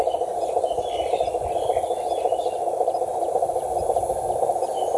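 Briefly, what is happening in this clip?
Frog chorus: a steady, dense trilling that does not change throughout.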